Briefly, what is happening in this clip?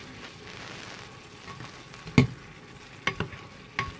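Black plastic spatula stirring and tossing rice noodles in a stainless steel pan.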